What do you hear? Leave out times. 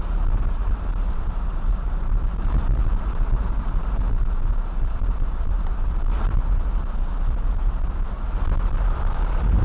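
Road and wind noise heard from inside a moving vehicle: a loud, steady low rumble.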